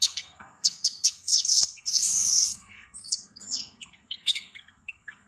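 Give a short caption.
Infant macaque crying.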